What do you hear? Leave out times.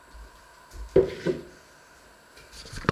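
Handling noise in a kitchen.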